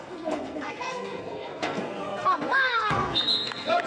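Players shouting and talking in an echoing gymnasium, with scattered knocks of a basketball and shoes on the hardwood floor. A brief shrill high tone sounds near the end.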